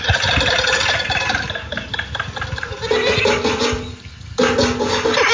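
People laughing heartily, with a couple of long, drawn-out laughing cries in the second half.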